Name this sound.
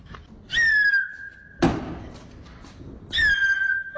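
whistle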